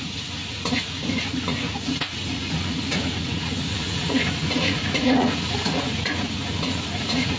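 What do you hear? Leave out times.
Sliced chorizo frying with onions in oil in a wok, sizzling, while a metal ladle stirs and scrapes it, clicking and tapping against the pan many times. The sizzle grows steadily louder through the stretch.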